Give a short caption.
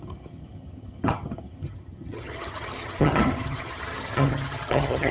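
Kitchen handling sounds: a couple of sharp clicks.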